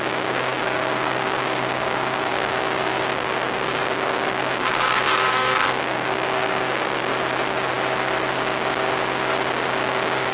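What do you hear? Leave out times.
Sport motorcycle engine running steadily at high cruising speed, heard under heavy wind and road noise.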